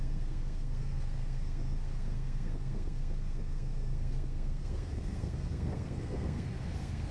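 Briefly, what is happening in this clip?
Scania K340 coach's diesel engine heard from inside the cabin while driving: a steady low drone over road noise.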